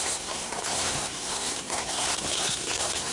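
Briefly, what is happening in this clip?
Irregular rustling and crinkling, as of nylon fabric or food wrapping being handled and shifted, with a few sharper clicks and no steady tone.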